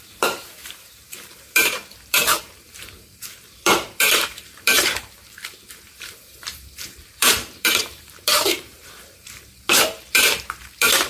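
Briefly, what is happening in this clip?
Metal spatula scraping and clanking against a wok while squid in curry sauce is stir-fried, over a faint sizzle.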